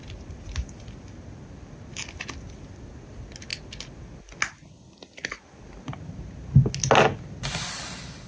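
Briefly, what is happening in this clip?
Toy packaging being opened by hand.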